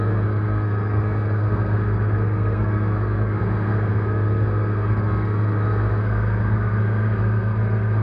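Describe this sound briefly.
Electric motors and propellers of a camera drone humming steadily, heard close up from the aircraft's own camera.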